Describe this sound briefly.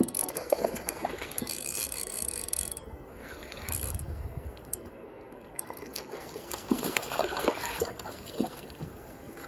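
Spinning reel being wound in while a hooked bass is brought to the boat: the reel's gears make a mechanical whirring with scattered clicks.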